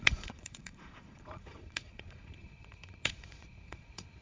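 Campfire crackling: irregular sharp pops and snaps, the loudest near the start and about three seconds in.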